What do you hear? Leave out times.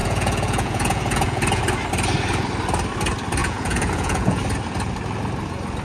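Diesel tractor engines running steadily.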